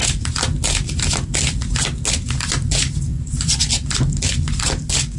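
A deck of divination cards being shuffled by hand: a quick, irregular run of soft clicks as the card edges slap and slide against each other.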